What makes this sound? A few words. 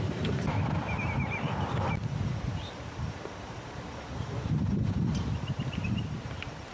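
bird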